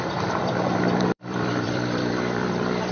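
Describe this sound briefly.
Helicopter flying overhead: a steady drone of rotor and engine with a low hum, growing gradually louder.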